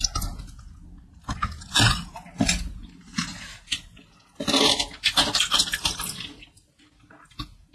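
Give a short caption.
Pelon Peloneta tamarind hard-candy lollipop being bitten and crunched: a series of sharp cracks and crunches.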